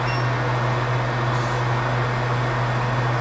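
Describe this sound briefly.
Hot air rework station blowing steadily while reflowing a small filter onto the phone's logic board: an even rush of air over a steady low hum.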